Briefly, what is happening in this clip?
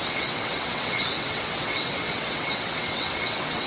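Evening chorus of insects: many rapid high chirps over a steady high trill, continuous.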